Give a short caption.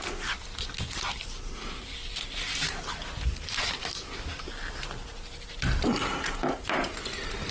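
Black tape being pulled off its roll and wound tightly around a rifle stock and receiver. There are several loud peeling rips spread through, each as a length comes off the roll, with rustling and clicks of handling between them.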